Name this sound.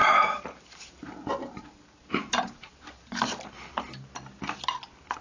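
slurping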